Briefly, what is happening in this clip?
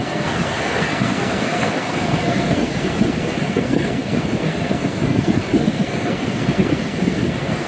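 Small Atlantic waves breaking in shallow water and washing up the beach: a steady rush of surf.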